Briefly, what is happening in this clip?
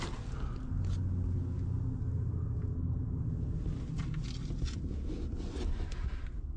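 Low rumbling noise on the camera's microphone, with scattered light scrapes and clicks.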